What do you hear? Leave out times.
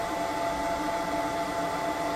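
F1 laser engraver running mid-pass while it engraves a metal pen: a steady fan-like whir with several steady humming tones.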